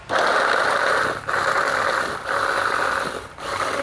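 Electric mini food chopper whirring as its blades chop chillies, shallots, garlic and galangal into a spice paste, run in three pulses of about a second each.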